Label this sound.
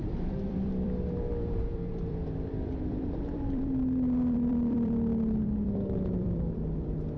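car engine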